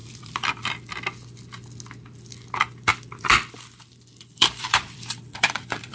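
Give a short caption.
Clear plastic Blu-ray keep case being handled and opened on bubble wrap: scattered plastic clicks and crinkling.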